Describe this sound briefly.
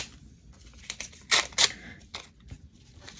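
A magazine page being torn by hand into small pieces: a run of short, sharp rips at irregular intervals.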